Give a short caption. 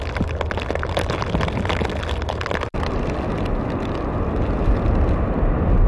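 Outdoor snowfall ambience: a soft hiss with many small, irregular ticks and taps of snow falling on branches and twigs.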